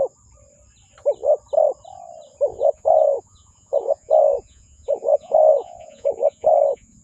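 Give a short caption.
Spotted dove cooing: short, low, hollow notes in repeated groups of two to four, separated by brief pauses.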